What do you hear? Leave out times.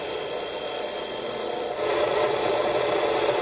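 A homemade wood lathe runs with its motor humming steadily, while a small hand-held abrasive is pressed against the spinning turned wood. The contact gives a continuous rasping rub that shifts a little as the pressure and position change.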